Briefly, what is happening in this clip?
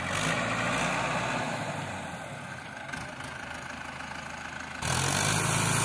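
Mahindra Arjun 605 DI tractor's diesel engine working a loaded trolley through mud, its note rising in several stretches of harder throttle and dropping back in between.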